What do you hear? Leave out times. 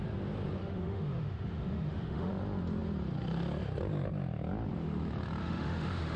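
Racing ATV engines running hard on a cross-country dirt track, rising and falling in pitch as the riders work the throttle.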